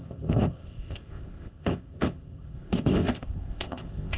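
Mallet striking a pry bar wedged under a rotten wooden windshield post: sharp knocks, two or three in the first second, then scattered knocks and tool clatter, with a quick run of them about three seconds in.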